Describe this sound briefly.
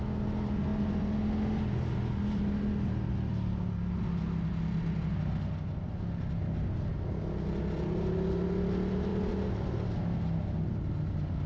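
Ducati Diavel's V-twin engine running loud and steady as the bike is ridden, its pitch rising and falling with the throttle several times.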